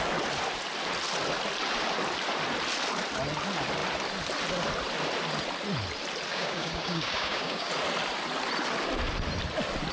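Muddy pond water splashing and sloshing as several people wade through it and plunge bamboo polo fish traps into the shallows, with louder surges of splashing every few seconds.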